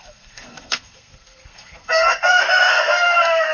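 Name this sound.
rooster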